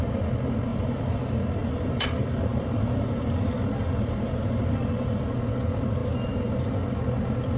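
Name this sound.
hum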